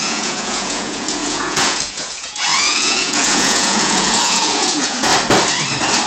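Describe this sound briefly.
Small electric motor of a remote-control toy car whirring, revving up and down in spurts.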